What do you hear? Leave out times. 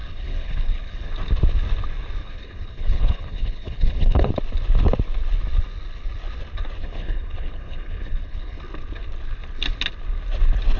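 Mountain bike rolling fast down dirt singletrack: steady tyre rumble and wind buffeting the microphone, with a few sharp knocks as the bike hits bumps.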